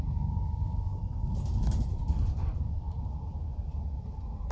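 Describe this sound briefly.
Steady low rumble of a moving vehicle with a faint steady whine.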